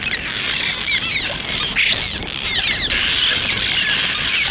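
Colony of cliff swallows calling at their mud nests: many short, squeaky chirps overlapping one another, with a brief burst of rushing noise about two seconds in.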